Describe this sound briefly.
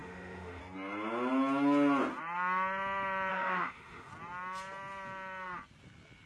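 Cattle lowing: a run of about five long moos, one after another, one of them rising in pitch.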